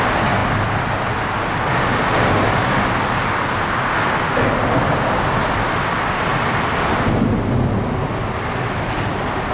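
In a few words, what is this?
noise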